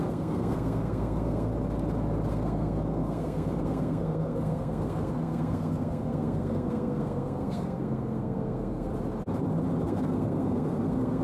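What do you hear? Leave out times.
Route bus heard from inside its cabin while driving.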